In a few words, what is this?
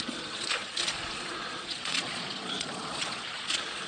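insect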